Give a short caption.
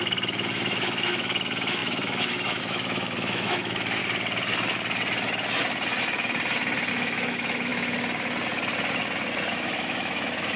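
A 22 hp single-cylinder diesel engine runs steadily with a fast, even pulse as it drives a forage chopper.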